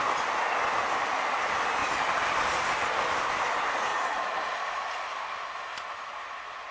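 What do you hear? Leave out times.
Indian Railways WAP-7 electric locomotive and its long rake of passenger coaches passing at speed.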